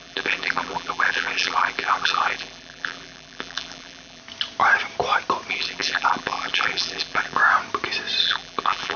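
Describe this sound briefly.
A man whispering in short phrases, too quietly for the words to come through, so as not to wake a sleeping household. A faint steady hum runs underneath.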